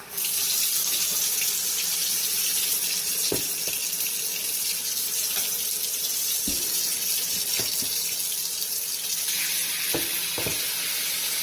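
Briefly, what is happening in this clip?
Kitchen faucet running into a stainless steel sink, filling it with warm water to soak potted plants.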